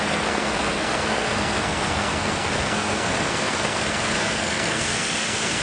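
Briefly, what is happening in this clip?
Steady rush of wind over the microphone in flight, with a faint low steady hum beneath it.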